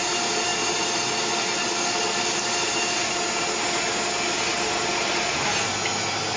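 Tormach PCNC CNC mill drilling spoke holes: the spindle runs with a steady whine of several even tones over the hiss of flood coolant spraying onto the drill and work.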